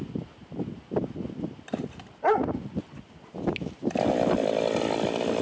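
Ported Husqvarna 262XP two-stroke chainsaw opening up to full throttle about four seconds in and running loud and steady. Before that there are faint gusty noises and one short rising-and-falling tone about halfway through.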